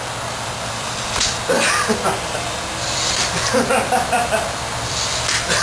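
A person laughing in short bursts, with a few sharp clicks and a steady low hum under it.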